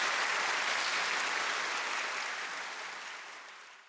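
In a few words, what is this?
applause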